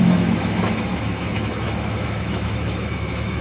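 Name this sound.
bus engine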